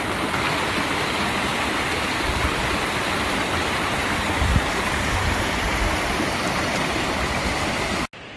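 Stream water rushing steadily over rocks. Near the end it cuts off abruptly, leaving a much quieter outdoor hush.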